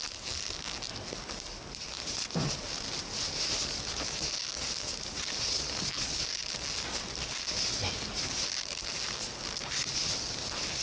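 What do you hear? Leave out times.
Hand knitting on circular needles.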